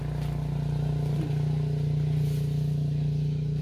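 An engine running steadily, a constant low-pitched hum that neither rises nor falls.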